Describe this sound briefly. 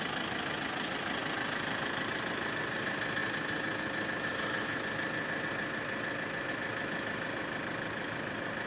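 A vehicle's engine running steadily.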